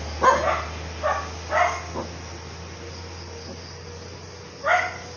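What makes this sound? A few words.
dog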